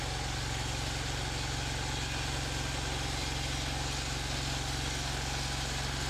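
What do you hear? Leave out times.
Small engine of a Hud-Son portable bandsaw mill running steadily under load as its band blade saws lengthwise through a cherry log.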